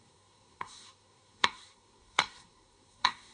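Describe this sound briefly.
Knife chopping on a cutting board.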